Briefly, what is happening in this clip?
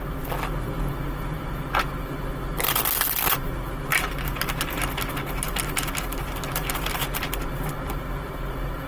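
A deck of tarot cards being shuffled by hand: a steady run of light card clicks and flicks.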